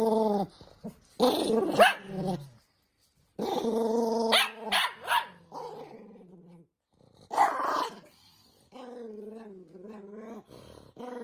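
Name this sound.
dog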